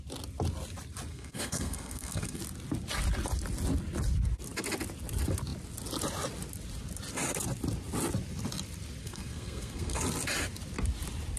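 Concrete cinder blocks being set down and shifted into place on a wooden roof deck: irregular knocks and scrapes.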